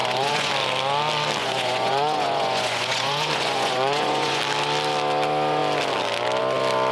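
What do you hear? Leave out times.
Petrol brush cutter's small engine running hard while it cuts grass and weeds. Its pitch rises and falls over and over as the cutting load and throttle change.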